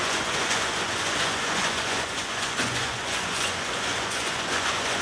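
Steady hissing patter with many small, irregular ticks.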